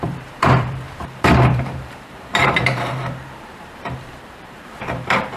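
The hinged sheet-metal doors of an old carbide railroad lantern being pried and swung open with a screwdriver: a few sharp metal clicks and clanks, each with a brief ring, and a rattle of the loose doors about halfway through.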